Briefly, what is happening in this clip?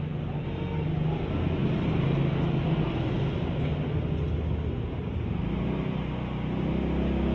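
A road vehicle's engine running close by.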